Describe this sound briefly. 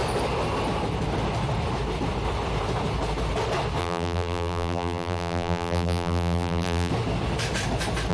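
A train running on the rails: a loud, continuous rumble and rattle that holds steady throughout.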